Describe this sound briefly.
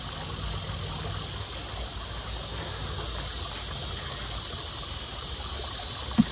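Steady, high-pitched chorus of insects.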